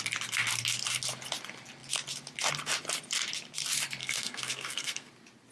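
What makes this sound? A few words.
plastic packet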